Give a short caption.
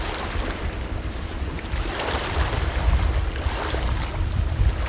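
Water sloshing and splashing as African elephants bathe in a waterhole, with wind rumbling on the microphone.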